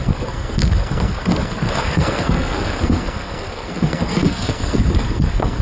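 Canoe running down a shallow riffle: river water rushing and splashing along the hull, with wind buffeting the microphone. Irregular sharp knocks, the clearest about a second in.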